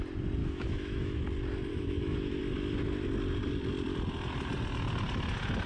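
Trail motorcycle engine running steadily, its note holding even for about four seconds before fading, over a constant low rumble.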